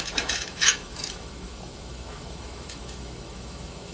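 A quick run of small clicks and scrapes in the first second or so, the last one the loudest, then faint room tone.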